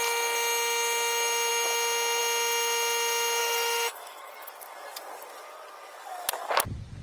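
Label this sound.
buzzer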